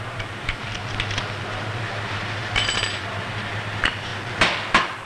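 Clicks and knocks of metal type and page forms being worked in a hot-metal composing room, over a steady low hum. A short metallic clink rings about three seconds in, then several sharp, loud knocks come in quick succession near the end.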